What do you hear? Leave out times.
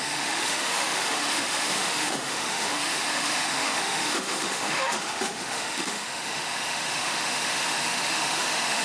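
Front-loader garbage truck (New Way Mammoth) lifting a commercial dumpster over its cab on hydraulic forks, emptying it into the hopper and lowering it again.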